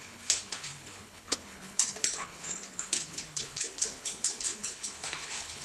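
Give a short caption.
Dog's claws clicking on a hardwood floor as it moves about and sniffs among scent articles: a few taps.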